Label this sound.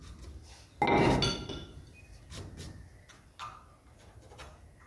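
hammer and chisel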